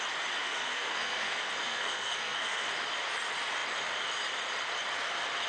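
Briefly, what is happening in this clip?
Automatic beer bottle washing machine running: a steady, loud hiss of water spray mixed with the mechanical rattle of the bottle conveyor.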